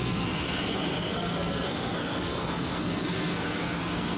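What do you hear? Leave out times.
Radio-controlled cars racing around an indoor dirt track: a steady rush of motor and tyre noise with a few faint rising motor whines, over a constant low hum.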